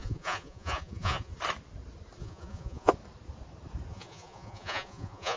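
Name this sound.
pepper mill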